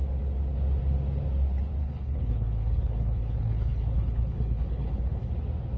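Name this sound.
truck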